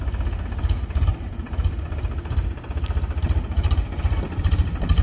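Powertrac Euro 50 tractor's three-cylinder diesel engine running at low revs as the tractor moves slowly over the field, a steady low pulsing beat with some light clicks and rattles.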